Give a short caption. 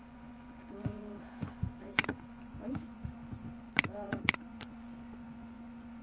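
Several sharp computer mouse clicks over a low, steady electrical hum.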